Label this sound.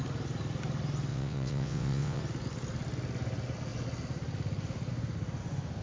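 engine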